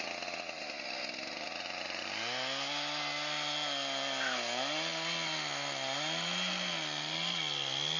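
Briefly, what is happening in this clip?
Stihl two-stroke chainsaw cutting dry, seasoned oak logs into firewood rounds.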